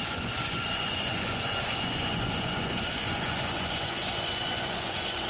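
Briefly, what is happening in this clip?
Twin turbofan engines (Pratt & Whitney PW306B) of a Dornier 328JET running at taxi power as the aircraft rolls close by: a loud, steady engine rush with a high whine.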